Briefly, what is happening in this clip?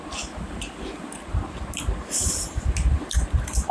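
Crisp phuchka (pani puri) shells being cracked open by hand and bitten: irregular sharp cracks and crunches with chewing.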